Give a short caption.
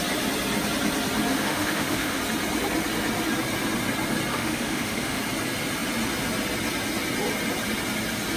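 Carpet steam-cleaning extraction machine running steadily: a constant motor drone under a broad hiss that never lets up.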